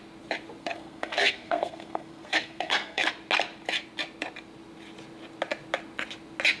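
A metal utensil scraping and clinking against a ceramic bowl as a chopped-vegetable topping is scooped out, in irregular taps with a short lull about halfway. A steady low hum runs underneath.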